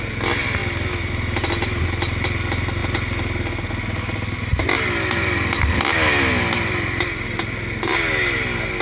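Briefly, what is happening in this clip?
Several motocross bikes' engines running together at idle and being blipped, each short rev falling quickly back to idle, with a mechanical clatter.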